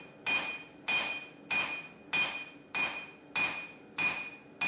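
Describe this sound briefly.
Hand hammer striking a red-hot mild steel bar on an anvil, drawing out and thinning the tab.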